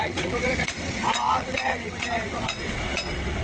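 Heavy butcher's cleaver chopping beef on a wooden log chopping block, sharp strikes about two a second that stop about two and a half seconds in. A low rumble follows near the end.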